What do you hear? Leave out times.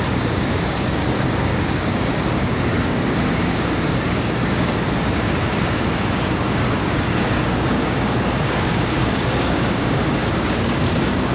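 Steady low engine rumble with a faint hiss over it, unchanging throughout.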